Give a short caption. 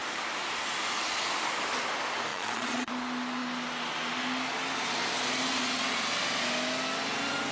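Lamborghini supercar engine running and revving, pulling away several times with the pitch rising as it accelerates.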